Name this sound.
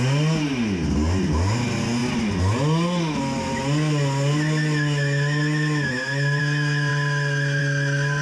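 moped engine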